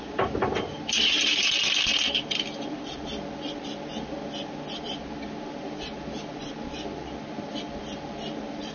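An aerosol spray-paint can giving one short burst: a hiss about a second long that starts about a second in, just after a few light knocks. A string of faint short ticks follows.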